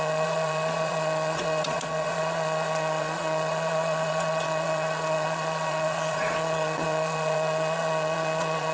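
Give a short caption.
Steady electric whine of the Dremel Idea Builder 3D printer running.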